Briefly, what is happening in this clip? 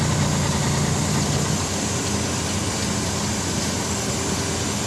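Vehicle engine running steadily with road noise, heard from inside the cab while driving on the highway.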